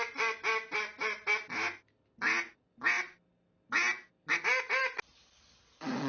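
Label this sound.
duck call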